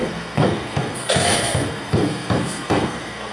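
Hand-held frame drum beaten in a steady beat of roughly two to three strikes a second, with one louder strike near the middle; the beat stops shortly before the end.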